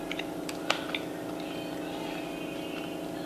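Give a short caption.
A person chewing a raisin cookie close to the microphone: scattered small mouth clicks and crunches.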